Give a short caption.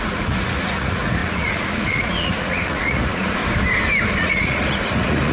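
Small birds chirping in short rising and falling calls, repeated here and there, over a steady low outdoor rumble.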